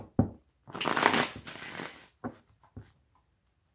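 Deck of tarot cards riffle-shuffled on a table: a couple of sharp taps, then a quick rippling riffle lasting about a second and a half, followed by a few light taps as the deck is squared.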